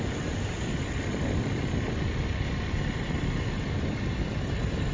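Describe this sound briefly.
Motorbike running at road speed, heard from the passenger seat, with steady wind rushing over the microphone.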